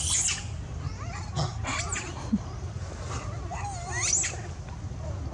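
Baby long-tailed macaque screaming in high-pitched squeals, distress cries calling its mother: a loud burst at the start, shorter cries about one and a half seconds in, and a rising cry about three and a half seconds in.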